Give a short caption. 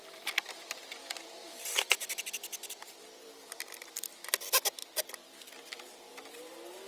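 DeWalt cordless drill run slowly at a plastic fender: a faint steady motor hum whose pitch drifts slightly upward, with scattered sharp clicks and taps.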